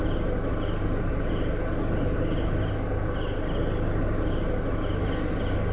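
Safari vehicle's engine running steadily, with short high chirps repeating roughly every half second over it and a brief low tone near the end.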